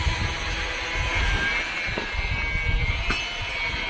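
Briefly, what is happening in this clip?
A steady mechanical whine with several pitches held together, drifting slightly.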